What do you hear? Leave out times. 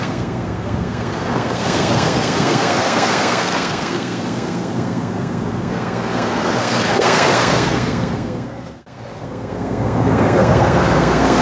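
Wind buffeting the microphone on open sea, with waves washing against a boat's hull in surges.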